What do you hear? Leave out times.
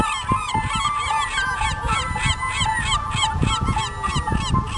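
A flock of gulls calling: many short, overlapping squawks.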